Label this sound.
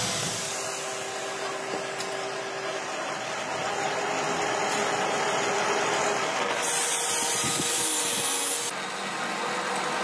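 workshop machinery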